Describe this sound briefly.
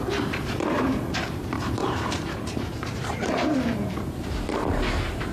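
Tennis rally on a clay court.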